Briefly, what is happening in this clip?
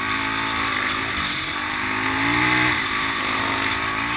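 Polaris Outlaw 500 quad's single-cylinder four-stroke engine revving up and down while ridden hard on a dirt trail, its pitch rising and falling again and again with the throttle, over wind rush on the microphone.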